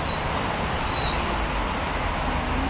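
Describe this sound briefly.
Insects chirping in a steady, high-pitched chorus.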